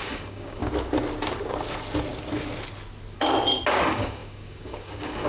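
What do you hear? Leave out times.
Irregular knocks and light clatter of objects being handled and set down in a small room.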